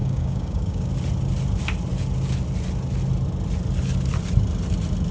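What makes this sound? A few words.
rustling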